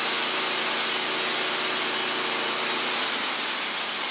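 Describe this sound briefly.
Wood-Mizer LT15 portable band sawmill running, its band blade cutting through a hard maple log with a steady engine-and-saw noise. The sound changes abruptly a few times.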